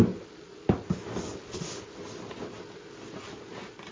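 Cardboard box pushed in against a particleboard bookcase panel: two sharp knocks less than a second apart, then light scraping and handling clicks.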